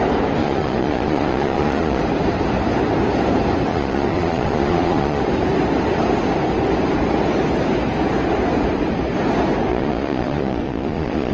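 New York City subway train running through an underground station: a loud, steady rumble of wheels on rail.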